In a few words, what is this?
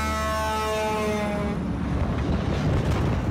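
truck horn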